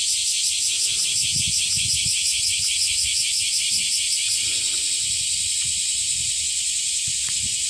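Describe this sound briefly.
A dense chorus of cicadas.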